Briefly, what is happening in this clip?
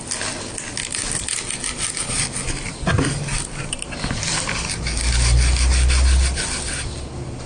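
A curved rocking mincer blade chopping garlic cloves on a wooden cutting board: irregular taps of the blade on the board mixed with scraping and soft crunching.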